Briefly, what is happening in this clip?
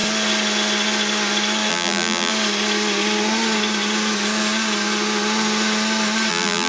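Electric coffee grinder set to espresso grind, running steadily as it grinds clay cat-litter granules into powder: a steady motor whine with grinding noise over it.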